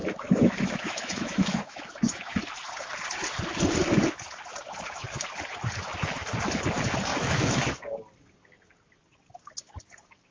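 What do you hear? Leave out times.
Heavy rain pouring onto a flooded road and yard.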